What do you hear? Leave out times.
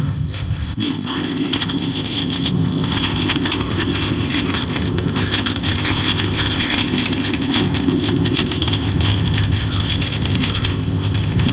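Light scrapes, rubs and scattered small clicks of hand work on a small model, with a faint low hum behind.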